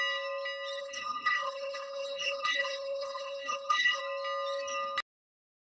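A single church bell hung in a small wooden frame being rung repeatedly, with a strong stroke about every second and a quarter, each stroke ringing on into the next. The ringing cuts off suddenly about five seconds in.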